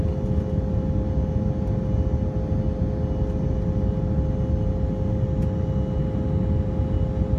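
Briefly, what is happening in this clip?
Cabin noise of an Embraer 175LR climbing after takeoff: a steady low rumble of airflow and its twin GE CF34-8E turbofans, with a steady whine of a few pitched tones over it.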